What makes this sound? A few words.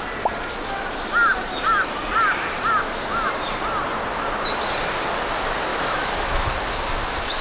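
stream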